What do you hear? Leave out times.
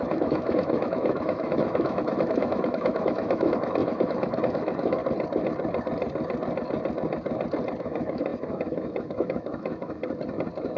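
A 4-inch scale McLaren steam traction engine running on the move: a steady, rapid mechanical clatter of its motion and exhaust.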